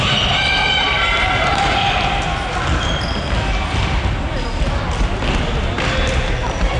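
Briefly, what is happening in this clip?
Players and a coach shouting, echoing in a large sports hall, with the thuds of a futsal ball being kicked and bouncing on the wooden floor.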